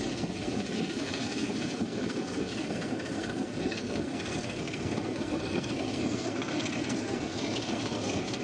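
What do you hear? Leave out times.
Diesel train running along the line, heard from an open carriage window: a steady rumble of wheels on rail mixed with engine noise.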